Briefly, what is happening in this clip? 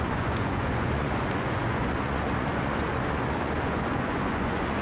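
Steady hum of distant road traffic, even and continuous, with a low rumble underneath.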